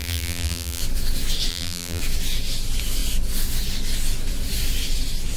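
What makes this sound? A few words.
rubbed stone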